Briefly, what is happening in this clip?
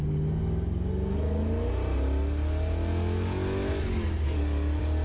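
1964 Chevy Nova SS engine under hard acceleration, heard from inside the cabin.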